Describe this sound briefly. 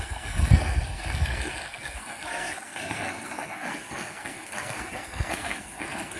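Creek water flowing and spilling over a low concrete weir, a steady rushing and gurgling.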